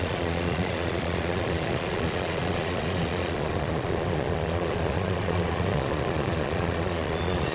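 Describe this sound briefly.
HO-scale model freight cars rolling past close by: a steady rumble of metal wheels on the track.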